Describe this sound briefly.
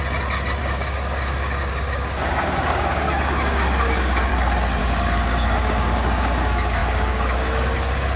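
Engines of heavy earthmoving machinery running, a steady low drone.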